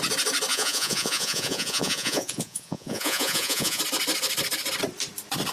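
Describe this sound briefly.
A cordless drill driving screws into a pine armrest in a series of short trigger bursts, each whirring up and stopping.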